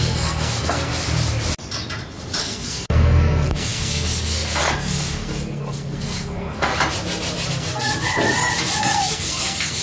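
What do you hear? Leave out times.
Rubbing and scraping strokes on a welded steel frame, over a low steady rumble.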